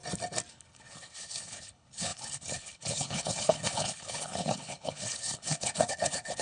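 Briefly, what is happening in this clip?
Wooden pestle grinding wet melon seeds in a clay mortar: quick rubbing and scraping strokes as the seeds are crushed into a milky paste.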